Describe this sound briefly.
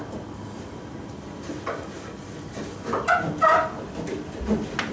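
Hand tools knocking, clinking and scraping against a steel exhaust pipe on a metal workbench: irregular knocks and scrapes.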